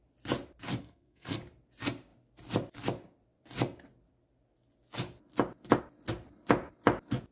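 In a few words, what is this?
knife chopping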